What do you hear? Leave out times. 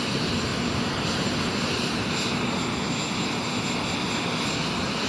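Steady jet aircraft turbine noise: an even rush with a constant low hum and a thin high whine, unchanging throughout.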